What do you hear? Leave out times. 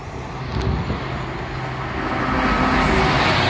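Container freight train passing at speed.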